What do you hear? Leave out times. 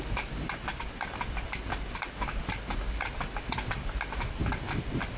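A pony's hooves clip-clopping on a wet tarmac lane: a quick, uneven run of sharp clicks.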